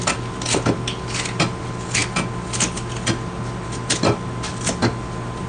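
Chef's knife slicing a green pepper on a plastic cutting board: uneven taps of the blade hitting the board, about two a second, the loudest one near the end.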